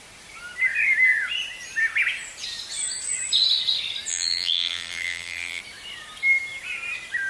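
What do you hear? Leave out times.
Birds chirping and calling in quick, overlapping high notes, with a few short lulls.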